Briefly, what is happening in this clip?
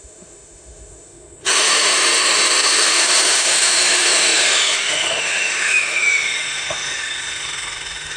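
Corded circular saw cutting through a wooden board.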